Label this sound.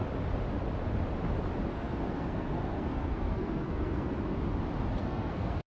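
stream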